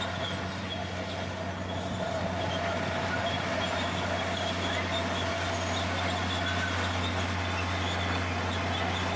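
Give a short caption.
Komatsu D60P crawler bulldozer working under load: its diesel engine running steadily while the steel tracks clank and squeal as it shoves dirt with the blade.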